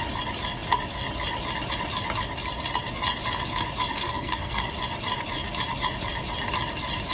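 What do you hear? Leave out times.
Wire whisk stirring a thick, thickening ube halaya mixture in a stainless steel pan, steadily and without pause, which keeps the bottom from burning.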